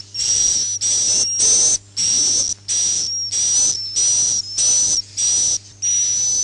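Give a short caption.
Edible-nest swiftlet roosting calls ('suara inap'), the lure sound used to draw swiftlets into a nest house.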